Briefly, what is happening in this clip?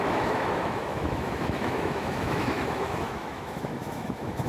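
An Indian Railways express train sounds its horn in a long multi-tone honk.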